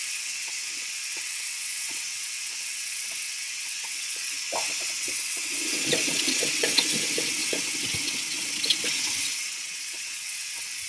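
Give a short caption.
Electric pressure cooker venting steam through its pressure-release valve: a steady hiss as the pressure is let out after cooking.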